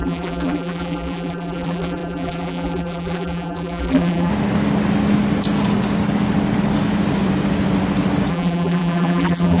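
Rain pattering on a wet street, with scattered drips. A steady low hum joins about four and a half seconds in.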